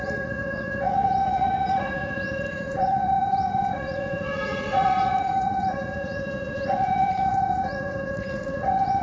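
Railway level-crossing warning alarm sounding a two-tone high-low pattern, switching pitch about once a second, with the low sound of an approaching diesel locomotive underneath.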